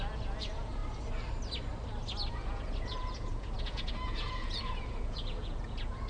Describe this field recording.
Birds singing, Chicken sounds, Zoom H2n MS+XY